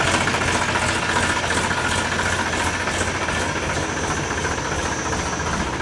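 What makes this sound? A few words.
tractor engine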